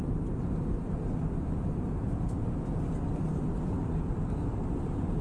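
Steady engine and airflow noise inside the cabin of an Airbus A319 airliner in flight, heard from a window seat over the wing during the descent.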